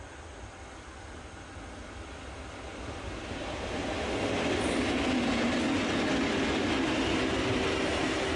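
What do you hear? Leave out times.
JR EF81 electric locomotive running light past at speed.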